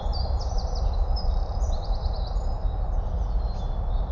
Berlin, NSG Bucher Forst - Bogensee, forest pond ambience
(remote microphone: AOM5024/ IQAudio/ RasPi Zero/ LTE modem)